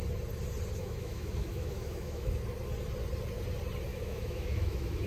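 Wind buffeting the microphone: a steady low rumble that swells in gusts.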